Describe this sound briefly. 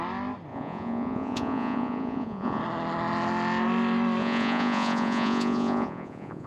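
Rally car engine revving hard on a snowy sprint stage.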